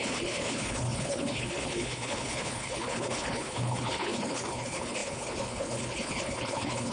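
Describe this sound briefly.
Stone atta chakki (stone-plate flour mill) running steadily, grinding grain into flour.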